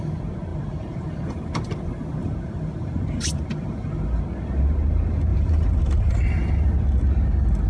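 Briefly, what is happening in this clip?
Pickup truck engine running, heard from inside the cab.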